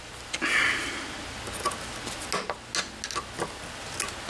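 A flathead screwdriver and needle-nose pliers scraping and clicking against a U-joint's bearing-cap retaining clip in a steel driveshaft yoke as it is pried out. A short scrape just under a second in, then scattered sharp metal clicks, the loudest about halfway through and near the end.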